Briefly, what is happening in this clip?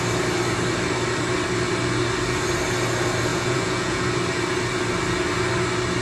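One-transistor regenerative radio receiver hissing through its speaker while being tuned, with a low steady hum.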